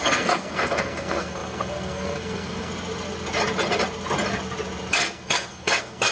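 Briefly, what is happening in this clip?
Hydraulic rock breaker on an excavator hammering a boulder.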